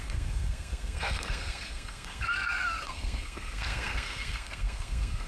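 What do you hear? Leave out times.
Pool water lapping and sloshing against a camera held at the surface.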